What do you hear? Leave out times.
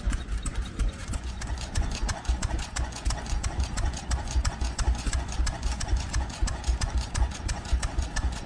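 Vintage single-cylinder open-flywheel stationary engines running steadily, with a fast, regular exhaust beat.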